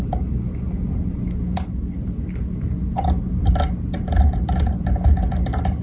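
Scattered light clicks and ticks from hands working a Norvise rotary fly-tying vise and a thread bobbin, over a low steady hum.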